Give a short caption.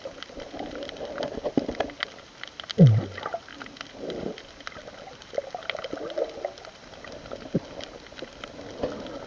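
Muffled underwater sound picked up through a camera's waterproof housing: scattered faint clicks and crackles over a low, uneven murmur.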